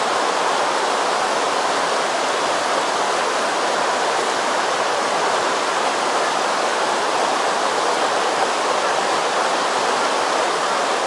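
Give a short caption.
Shallow mountain stream running steadily over cobbles and stones, an even rushing babble.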